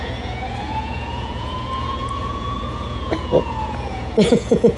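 A quick run of about seven short laughs near the end. Before them, a faint long wailing tone like a distant siren rises and falls over about four seconds.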